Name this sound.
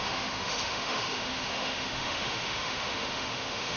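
fire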